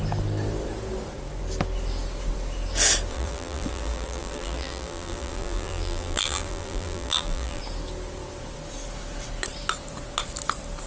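Close-miked mukbang eating of instant noodles: one short slurp about two and a half seconds in, then a handful of sharp clicks and smacks from chopsticks and mouth over a steady low hum.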